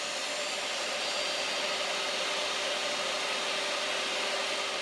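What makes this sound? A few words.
table saw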